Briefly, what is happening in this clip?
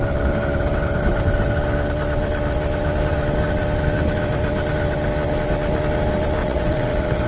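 A motorized bicycle's small engine running steadily at cruising speed, holding an even pitch. Wind buffets the microphone throughout.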